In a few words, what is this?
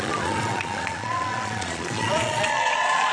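chainsaw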